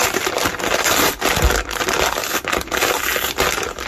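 Brown kraft-paper Amazon mailer crinkling and rustling in irregular bursts, with some tearing, as hands work it open; loudest about a second in.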